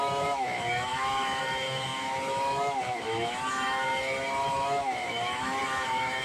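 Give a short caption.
Stihl 070 two-stroke chainsaw running at high throttle while ripping lengthwise through a red meranti log.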